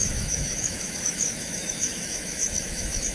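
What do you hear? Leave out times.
Insects chirring steadily in tropical scrub and grass, a high pulsing buzz over a low rustle of ambient noise.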